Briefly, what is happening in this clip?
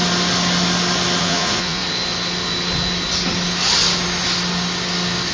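DMG Mori NTX 1000 CNC mill-turn lathe running with flood coolant spraying inside its enclosure: a steady hiss over a hum with a steady low tone.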